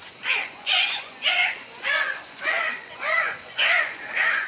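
A dolphin calling in air with its head above the water: a series of harsh squawks, about two a second, each rising and falling in pitch.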